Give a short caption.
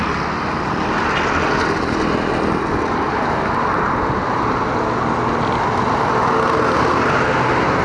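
Steady rush of wind and road noise on a bicycle-mounted action camera riding downhill, with motor traffic running alongside.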